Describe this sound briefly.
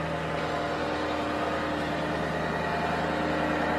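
Ford F550 bucket truck's 6.0-litre diesel engine idling steadily, with a steady hum of several held tones.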